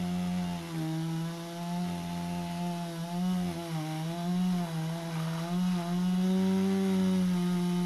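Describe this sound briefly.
Stihl MS 661 two-stroke chainsaw idling.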